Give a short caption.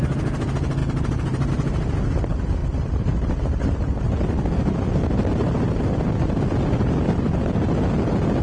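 Light helicopter in flight, heard from inside the cabin: a steady engine and rotor drone with wind rush.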